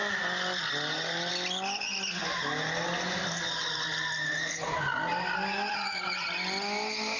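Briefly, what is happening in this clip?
Honda S2000's four-cylinder engine revving hard while drifting, its pitch rising and falling again and again, with tyres skidding and squealing.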